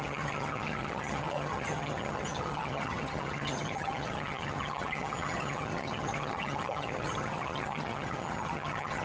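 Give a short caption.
Water trickling, with scattered small drips.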